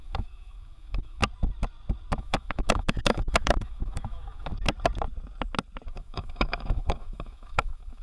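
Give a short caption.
Jeep driving over a rough, unpaved stone-and-gravel mountain track.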